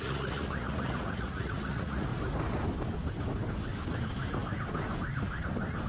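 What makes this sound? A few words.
siren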